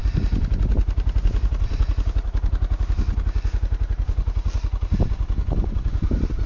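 Off-road vehicle engine idling close by, a steady run of rapid, even pulses with no revving.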